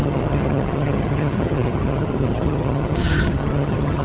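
Wind buffeting the microphone over surf, with a brief hissing zip about three seconds in as fishing line is let off a spinning reel.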